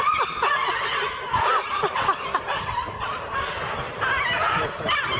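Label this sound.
laughter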